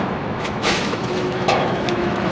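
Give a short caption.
Plastic trash bags rustling and crinkling as they are moved about, with scattered sharp crackles and knocks, over a steady background hum.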